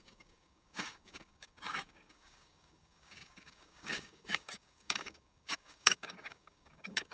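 Small metal tools, a steel square among them, handled on a wooden jig and workbench: a string of light clicks, taps and scrapes at irregular intervals, the sharpest about five and a half seconds in.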